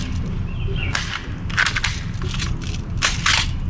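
Spring-powered Walther PPQ airsoft pistol being cocked and fired: a series of sharp clicks and snaps from the slide and the spring shot, the loudest three coming about a second apart, with smaller clicks later on.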